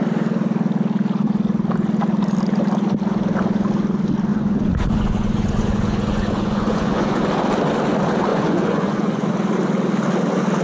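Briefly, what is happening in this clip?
Small waves lapping and washing over shore rocks.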